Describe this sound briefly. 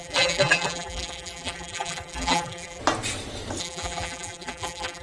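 Wooden spatula stirring raw chicken pieces into fried masala in a metal kadhai: wet scraping and scattered knocks against the pan over a light sizzle.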